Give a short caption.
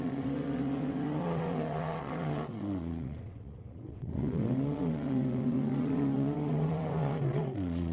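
Modified pickup trucks' engines revving hard and accelerating through a dirt speed pit, run after run. The pitch climbs and wavers as each truck pulls through, and each run cuts off abruptly before the next begins.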